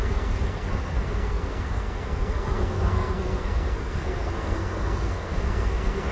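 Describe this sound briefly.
Calgary C-Train light-rail car running along the track, heard from inside the passenger cabin: a steady low rumble with a faint humming tone above it and a few light clicks from the wheels and rails.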